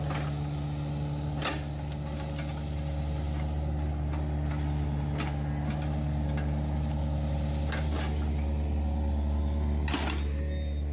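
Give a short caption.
Yanmar mini excavator's diesel engine running steadily under working load as the arm and bucket move, with a few sharp knocks and cracks scattered through as the bucket strikes ground and palm debris.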